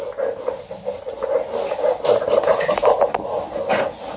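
Hands taking hold of and handling an aluminium drink can on a tabletop, with a few light clicks and scratches about two to three seconds in, over a steady low hum.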